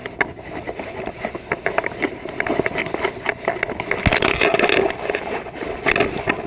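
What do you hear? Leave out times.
Leaves, twigs and brush rustling and scraping against a dog-worn GoPro as the dog pushes along a chain-link fence, with many small clicks and knocks from the camera housing.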